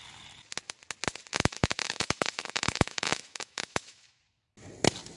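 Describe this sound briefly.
Small consumer (F1) fireworks going off one after another.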